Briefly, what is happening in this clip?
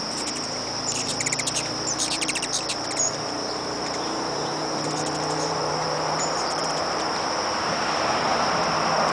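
A steady, high-pitched insect chorus, one unbroken shrill tone.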